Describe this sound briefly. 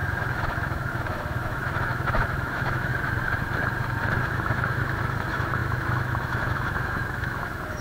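Motorcycle engine running steadily at low speed while the bike is ridden slowly over a gravel and dirt track, with occasional light clicks.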